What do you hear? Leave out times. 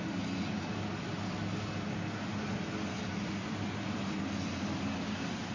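Freight train passing close by.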